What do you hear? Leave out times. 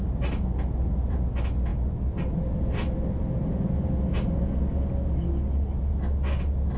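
Ride inside a moving city bus: a steady low engine and road rumble, with frequent short rattles and clicks from the cabin and a faint whine that comes and goes a few times.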